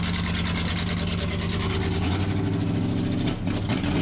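NASCAR Busch Series stock car's V8 running loudly at a steady idle; about two seconds in the revs rise, and near the end the throttle is blipped so the engine swings up and down.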